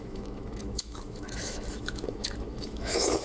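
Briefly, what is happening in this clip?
Close-miked eating of braised anglerfish.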